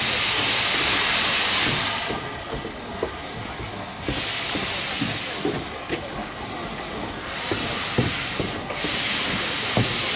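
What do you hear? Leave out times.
Steam locomotive hissing steam.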